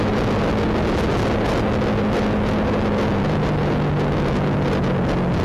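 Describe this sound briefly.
Motorcycle engine running at road speed under loud, rushing wind on the microphone, the recording near its maximum level and distorted. The engine note drops and rises a few times as the throttle and speed change.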